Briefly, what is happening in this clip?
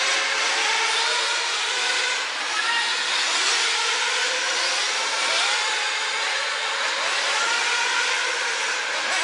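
A pack of radio-controlled off-road racing cars running together, their small motors whining and rising and falling in pitch as they accelerate and brake, several overlapping at once.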